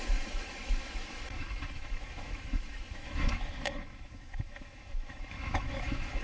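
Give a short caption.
Sea water surging and washing around shoreline rocks, with wind buffeting the microphone as a constant low rumble.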